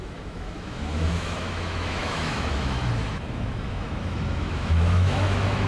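Motor vehicle engine running close by: a low hum that comes in about half a second in and gets louder near the end, with a hiss like a passing car in the middle.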